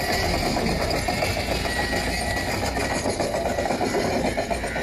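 Handheld poker-type concrete vibrator running steadily with a fast, even rattle, its rod worked down into fresh concrete to settle it behind the wall blocks.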